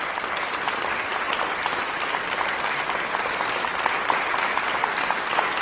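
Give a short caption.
A moment of near silence as the last chord dies away.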